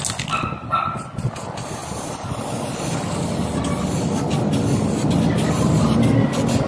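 Aerosol can of chrome spray paint hissing as it is sprayed, in short spurts at first and then a longer, steadier spray. A brief high whine sounds about half a second in.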